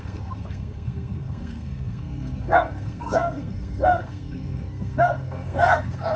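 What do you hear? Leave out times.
Small white dog barking.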